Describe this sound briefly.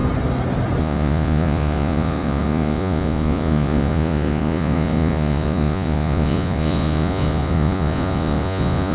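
Hitachi Class 802 bi-mode train moving along the platform, a steady running noise with a low hum from its traction equipment.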